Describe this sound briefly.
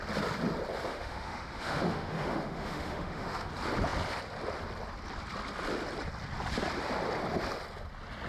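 Bow wave rushing and splashing along a sailing yacht's hull as it sails through open-ocean swell, with a few louder surges as the bow meets waves. Wind buffets the microphone with a low rumble.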